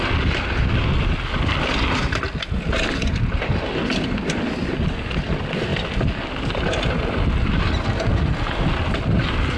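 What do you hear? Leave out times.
Wind buffeting an action camera's microphone during a bicycle ride, with sharp knocks and rattles from the bike going over bumps.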